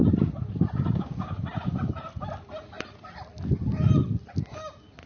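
Domestic fowl clucking and calling in short, broken calls. Louder low rumbling bursts come at the start and again about three and a half seconds in.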